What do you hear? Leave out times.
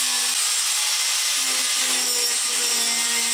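Corded angle grinder with an abrasive disc grinding the outside of a mango-wood bowl, shaping it. The motor's pitch wavers up and down as the disc is pressed into the wood and eased off.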